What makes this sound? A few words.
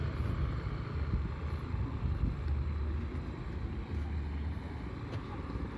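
motorcycle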